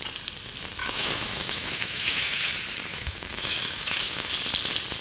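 Bone-in rib-eye steak searing in very hot oil in a cast iron pan: a steady frying sizzle that grows louder about half a second in.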